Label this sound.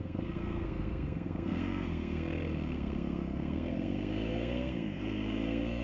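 motorcycle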